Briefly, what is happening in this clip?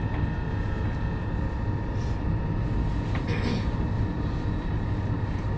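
Onboard sound of an electric commuter train, an Alstom Coradia Nordic unit, running between stations. The traction motor whine holds a steady pitch over the deep rumble of wheels on rail.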